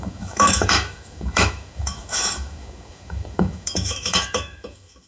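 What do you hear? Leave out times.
Metal spoon clinking and scraping against a stainless steel bowl while fried chandrakala are turned over in sugar syrup.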